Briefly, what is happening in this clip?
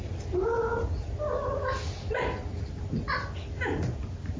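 Maine Coon cat meowing faintly: a few short calls, one rising in pitch, with a few soft taps between them.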